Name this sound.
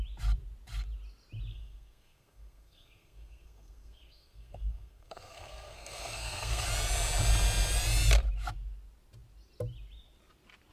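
drill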